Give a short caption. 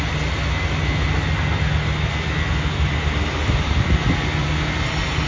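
Self-propelled railway supervision van approaching along the track, its engine making a steady low drone.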